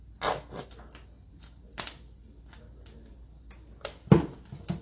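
Kitchen handling sounds: a plastic squeeze bottle squirting mustard onto toast, then a spatula against a nonstick frying pan near the end. Scattered light clicks and knocks, with one louder knock about four seconds in.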